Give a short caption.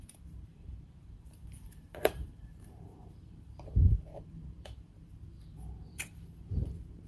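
Wooden puzzle model pieces being handled and fitted together.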